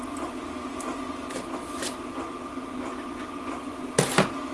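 A hand pump oil can being squeezed while oiling a bearing gives two sharp clicks in quick succession about four seconds in. A steady hum runs underneath.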